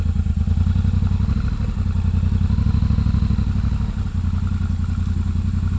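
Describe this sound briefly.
Enduro motorcycle engine running steadily at low revs, with no revving.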